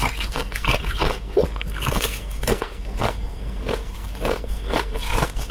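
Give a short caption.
Thin slabs of ice coated in matcha powder being bitten and chewed: dense, continuous crunching and cracking, over a steady low hum.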